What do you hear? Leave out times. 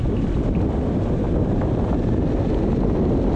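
Wind buffeting the microphone in a steady low rumble.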